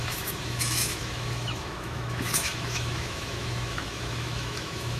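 Eating steamed blue crab: a few short crackles and wet mouth sounds as crab meat is picked from the shell and chewed, over a low hum.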